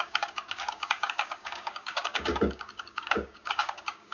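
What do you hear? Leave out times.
Fast touch-typing on a hand-wired split Dactyl Manuform keyboard with silicone-lubed Gateron Brown tactile switches: a dense, continuous patter of key presses.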